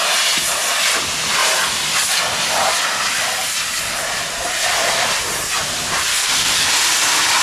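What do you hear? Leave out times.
High-pressure washer jet spraying water onto farm machinery, a steady loud hiss.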